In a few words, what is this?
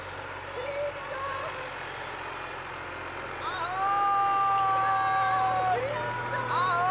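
front loader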